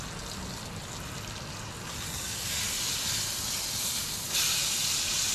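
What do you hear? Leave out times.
Steak sizzling in a hot skillet on a propane camp stove.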